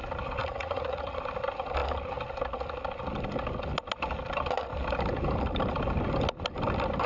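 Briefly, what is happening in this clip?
Mountain bike rolling over a dirt singletrack, heard from a GoPro mounted on the handlebars: steady tyre and bike rattle noise.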